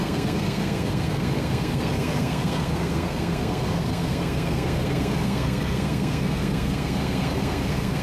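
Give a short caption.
Large marine diesel generator engines running in a ship's engine room: a loud, steady, deep drone with a fast, even throb.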